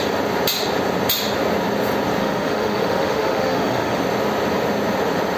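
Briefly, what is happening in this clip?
Steady, loud drone of ship's engine-room machinery.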